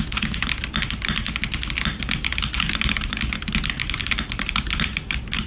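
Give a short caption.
Steady fast typing on a Royal Kludge M75 gasket-mounted mechanical keyboard with RK's own linear switches: a dense, unbroken run of keystroke clicks.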